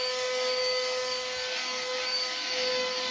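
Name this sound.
shop vac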